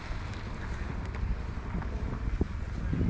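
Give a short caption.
Wind buffeting the microphone outdoors, a low rumble that swells and dips in gusts.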